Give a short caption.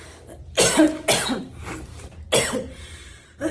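A woman coughing repeatedly, in short loud bursts grouped in twos and threes.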